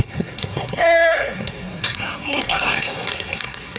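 A football struck hard in a shot, one sharp thud just after the start, followed about a second in by a man's long loud shout and more shouting from the players as the shot goes in for a goal.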